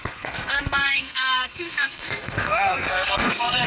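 Several voices talking and exclaiming close by, with a few short sharp knocks or taps among them, near the start and again later on.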